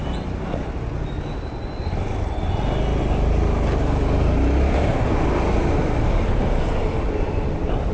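Motorcycle engine running with road and traffic noise, heard from the rider's seat; the low rumble grows louder about two and a half seconds in.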